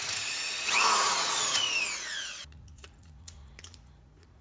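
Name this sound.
drill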